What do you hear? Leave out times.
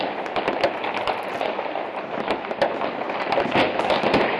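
Many fireworks and firecrackers going off all around in a dense, continuous barrage of overlapping bangs and crackles.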